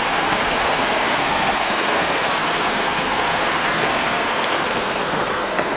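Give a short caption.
Steady rushing of a shallow river running over a stony bed.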